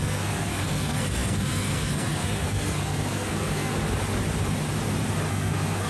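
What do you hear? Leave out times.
Car wash machinery running.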